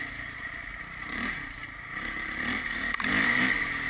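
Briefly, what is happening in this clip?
A vehicle engine running under way, with road and wind noise.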